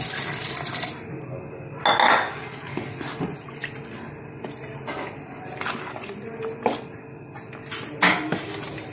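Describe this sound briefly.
A metal spoon stirring and scraping thick, wet flour-and-jaggery-syrup batter in a plastic bowl.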